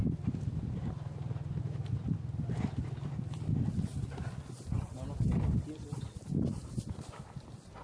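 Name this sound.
horse hooves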